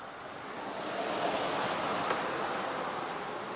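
A rushing outdoor noise that swells about a second in and then slowly fades.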